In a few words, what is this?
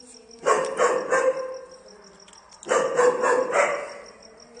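dog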